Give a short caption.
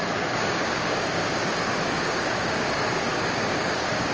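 Waterfall close up: a steady, unbroken rush of falling water.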